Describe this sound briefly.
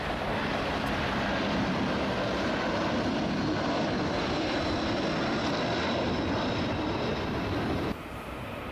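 Jet airliner engines in three clips cut together. First a twin-engine Boeing 777 taxiing.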